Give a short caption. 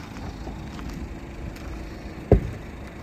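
Steady low outdoor rumble.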